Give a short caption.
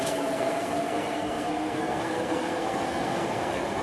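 Hankyu 8300-series electric train pulling away from the platform and accelerating. Its VVVF inverter and traction motors whine, rising in pitch in several successive sweeps, over the growing rumble of wheels on the rails.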